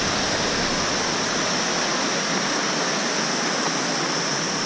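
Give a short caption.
A fast mountain river rushing over boulders in white-water rapids: a loud, steady rush of water.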